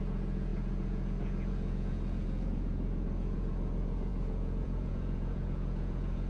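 A fishing trawler's diesel engine running steadily, an even low-pitched drone that does not change.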